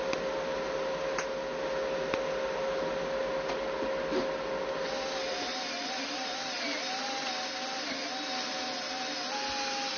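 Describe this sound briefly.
A workshop power tool running with a steady whine.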